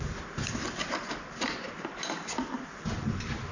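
Scattered light metallic clicks and clinks of steel bolts being handled and started into a Powerglide transmission pump.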